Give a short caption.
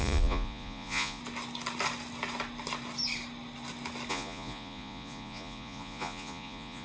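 A dog eating fries off a plate on a wooden floor: scattered small clicks, taps and chewing sounds over a faint steady hum.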